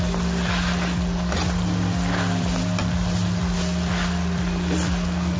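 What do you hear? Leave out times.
A spatula scraping and knocking against a metal pan as dried taro leaves are stirred into hot coconut milk, over a soft sizzle and a steady low hum. Scattered sharp taps, the loudest one late on.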